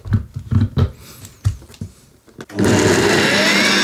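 A few short knocks as the blender jar full of chillies is handled and seated, then, a little under three seconds in, the countertop blender's motor starts and runs steadily, blending fresh chillies with salt and dried cardamom pods. Its whine rises as it spins up.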